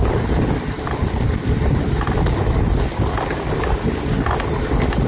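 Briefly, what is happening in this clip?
Wind buffeting the microphone of a moving bicycle, over the rumble of tyres on the path and frequent small clicks and rattles.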